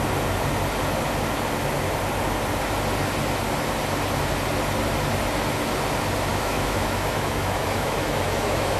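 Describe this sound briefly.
Steady rushing air and machinery noise of an automatic electrostatic enamel powder coating line, with a low hum underneath.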